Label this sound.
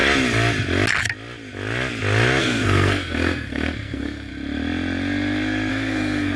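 ATV engine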